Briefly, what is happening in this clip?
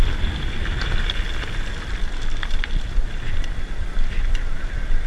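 Mountain bike riding downhill on a dirt and gravel trail: steady wind buffeting on the rider's camera microphone over the rumble and rattle of tyres and bike on the rough ground, with a few sharp clicks.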